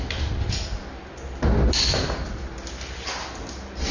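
Scattered knocks and thuds, the loudest a sharp double thump nearly one and a half seconds in, echoing off hard tiled walls.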